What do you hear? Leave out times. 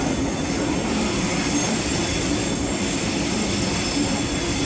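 Double-deck Waratah electric trains moving slowly through the tracks, their wheels squealing in high thin tones over a low rumble.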